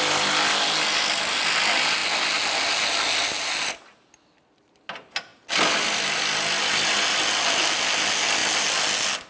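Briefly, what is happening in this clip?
Electric ratchet running a 10 mm socket, spinning out the radiator support bracket bolts.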